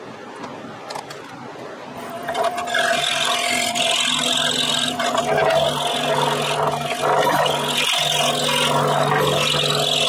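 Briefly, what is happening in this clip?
Scroll saw fitted with a #12 blade cutting an interior cut in a 1.5-inch-thick old pine blank: a steady motor hum under the rasp of the reciprocating blade in the wood.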